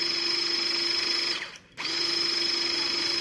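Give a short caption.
Battery-powered hydraulic crimping tool's motor and pump running with a steady whine while it crimps a cable lug.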